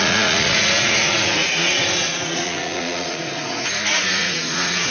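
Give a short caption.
Several motocross dirt bike engines revving hard, their pitches rising and falling with throttle and gear changes, overlapping one another.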